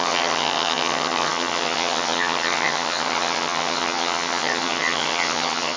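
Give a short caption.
Poultry calling faintly, many short calls and chirps scattered among a steady outdoor background hiss.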